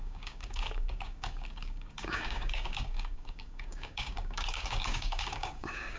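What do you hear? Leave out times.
Typing on a computer keyboard.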